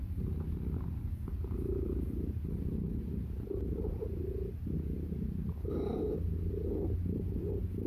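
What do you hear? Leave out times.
Domestic cat purring steadily in low, swelling waves while being stroked.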